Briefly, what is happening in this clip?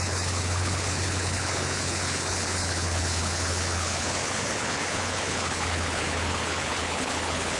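Steady rushing noise of a waterfall, two thin streams pouring down a rock face, with irregular low rumbles of wind on the microphone in the later part.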